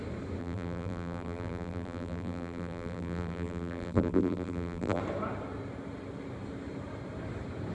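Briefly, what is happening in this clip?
Gym background with voices chattering.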